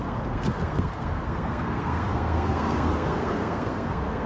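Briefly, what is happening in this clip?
Road traffic going by, a steady noise of cars that swells and fades several times as vehicles pass.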